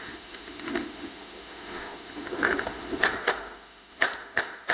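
Tippmann paintball marker firing six shots in quick succession, sharp pops starting about halfway through, the last two almost together. Soft rustling of dry brush comes before the shots.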